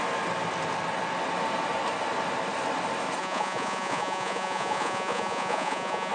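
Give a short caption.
A Blanchard #27-48 48-inch vertical-spindle rotary surface grinder running: a loud, steady machine hum with a constant whine through it.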